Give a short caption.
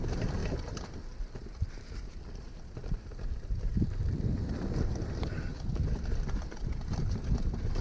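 Mountain bike riding fast down a dirt trail: tyre noise on dirt and loose stones, with frequent clicks and knocks from the bike rattling over bumps, under a heavy rumble of wind on the microphone.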